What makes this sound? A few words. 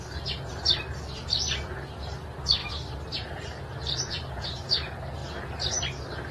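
bird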